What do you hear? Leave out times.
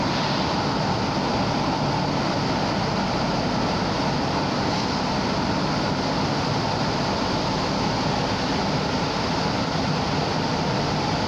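Flour mill plansifter and surrounding mill machinery running with a loud, steady din, a constant hum held through it.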